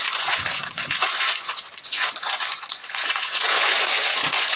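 Clear plastic packaging bag crinkling as it is handled and worked open by hand. The crinkling eases off about two seconds in, then picks up again toward the end.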